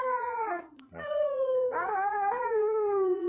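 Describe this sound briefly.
Dog howling in four drawn-out calls.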